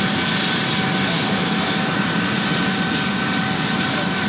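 MD Helicopters MD 902 Explorer twin-turboshaft helicopter running on the ground with its main rotor turning: a steady turbine whine with a constant high tone over a broad rush of rotor and engine noise.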